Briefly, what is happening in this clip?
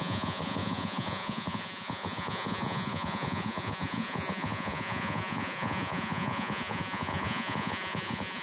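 Footsteps walking along a park path: a continuous run of small scuffs and crunches, over a steady hiss of outdoor air.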